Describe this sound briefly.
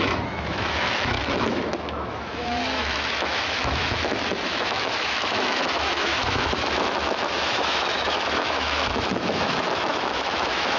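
Fireworks display: a dense, unbroken stream of bangs and crackles from bursting aerial shells and ground fountains.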